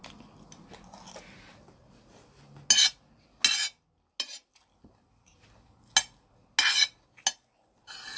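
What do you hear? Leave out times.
Metal spoon scraping and clinking against a plate while scooping food, in short sharp strokes at uneven intervals, a few of them much louder than the rest.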